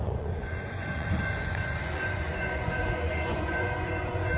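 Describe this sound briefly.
Wind rumble on the microphone.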